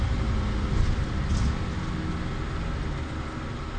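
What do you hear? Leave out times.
Scania OmniCity bus engine heard from inside the passenger saloon, running under load with a thrashy note that shifts and swells several times as the bus drives along.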